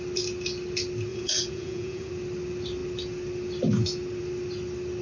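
Light metallic clicks and taps from handling a pump oil can and small steel fractal-vise jaw parts while oiling them, the loudest click about a second in, and a heavier knock about three and a half seconds in as the oil can is set down on the wooden bench. A steady low hum runs underneath.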